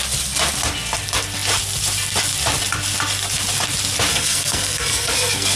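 Fried rice being stir-fried in a wok over a gas flame: a ladle scrapes and clanks against the wok again and again over a steady sizzle.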